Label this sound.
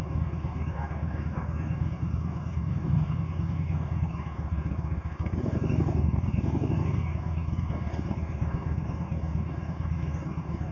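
motorcycle engine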